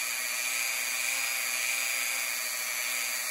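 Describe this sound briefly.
Handheld rotary tool spinning a felt buffing wheel against an aluminium dog tag to polish it.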